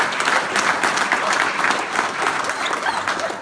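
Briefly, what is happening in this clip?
A group of people applauding.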